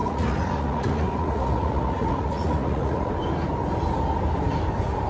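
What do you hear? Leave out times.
Kawasaki Heavy Industries C151 metro train heard from inside the car while running: a steady rumble of wheels on rail with a faint whine that slowly falls in pitch.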